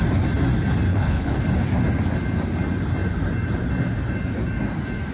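Freight train of loaded flatcars rolling past close by, steel wheels running on the rails in a steady, heavy noise that eases slightly toward the end.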